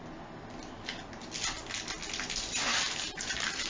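Foil wrapper of a baseball card pack crinkling and tearing as it is opened by hand, in irregular crackly bursts that start about a second in.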